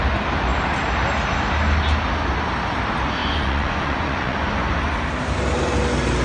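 Steady road-traffic noise of a busy city street: a constant hiss with a low rumble underneath.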